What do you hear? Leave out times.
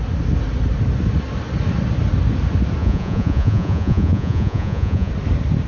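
Wind buffeting the microphone: a rough, fluttering low rumble that rises and falls.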